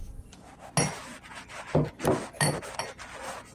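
Several sharp clinks and knocks of hard kitchen items being handled, starting about half a second in, two of them with a short high ring.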